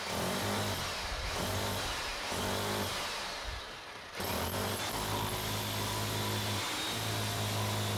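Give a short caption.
Titan TTB653SDS SDS hammer drill in chisel mode, its flat chisel bit hammering into a hard concrete block in runs.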